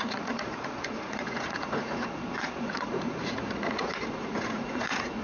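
Irregular small clicks and taps of a plastic housing and circuit board being handled, as a frequency inverter's control board is fitted into its case, with a few sharper clicks near the middle and near the end.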